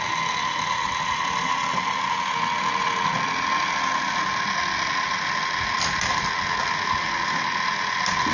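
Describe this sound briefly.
Motorized marble run running: a steady mechanical whine from the lift, with scattered sharp clicks as the marbles go along the track.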